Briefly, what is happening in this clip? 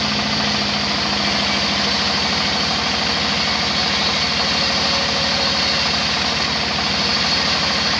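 Sawmill band saw running steadily while a slab of log is pushed through its blade: a loud, continuous machine sound.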